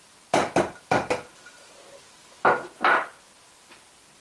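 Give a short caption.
Hard plastic clacks and knocks as a plastic mini-chopper bowl and its lid are handled on a wooden table.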